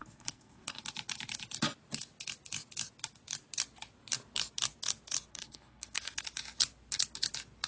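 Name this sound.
drill pen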